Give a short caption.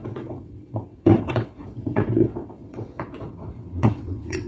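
Metal clinks and light knocks as a fan motor's stamped-steel end housing and small parts are handled on a workbench.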